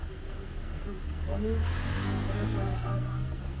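A motor vehicle passes close by. Its engine note rises and is loudest about two seconds in, under a man talking in Nepali.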